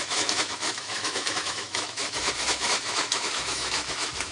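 Ice cubes and rock salt rattling inside towel-wrapped plastic bags shaken hard and fast, a rapid continuous rattle: salted ice being shaken around an inner bag of mix to freeze it into ice cream.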